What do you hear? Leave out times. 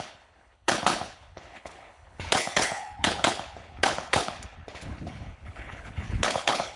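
Rapid pistol shots from a red-dot-sighted competition handgun during a timed stage run, fired mostly in quick pairs with short breaks between groups as the shooter moves between positions.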